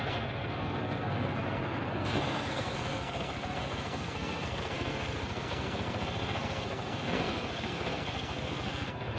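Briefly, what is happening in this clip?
Homemade engine-driven circular saw bench running steadily while ripping a mahogany log, the engine's hum under the harsh noise of the blade cutting through the wood.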